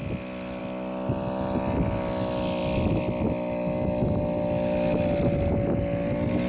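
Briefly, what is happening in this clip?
Sherwood Kub light aircraft's engine and propeller droning at a steady pitch, growing steadily louder as the plane flies in low toward the listener.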